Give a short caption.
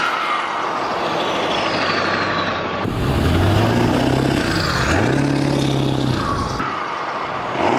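Straight-piped 7.3 L Powerstroke V8 turbo diesel of a 2000 Ford F-250 Super Duty driving by, revved up and let off several times, with the turbocharger's whistle falling in pitch as the revs drop. The sound cuts abruptly between several short takes.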